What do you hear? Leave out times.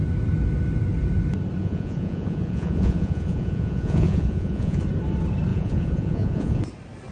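Airliner cabin noise in flight.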